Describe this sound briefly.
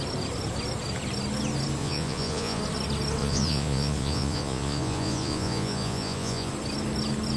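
Outdoor ambience: a steady, fast-repeating high chirring over a low hum.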